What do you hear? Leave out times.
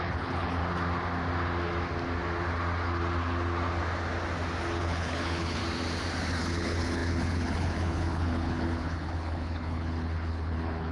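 Road traffic: a car drives past with a steady low rumble, its engine tones coming and going.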